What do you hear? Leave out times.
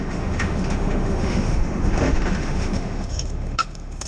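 Two-stroke chainsaw cutting into a tree trunk.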